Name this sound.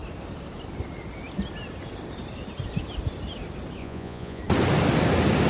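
bird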